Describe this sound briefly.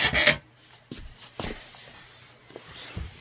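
Cats' claws and paws scratching and rubbing at a cardboard box: a run of faint scratches and soft taps.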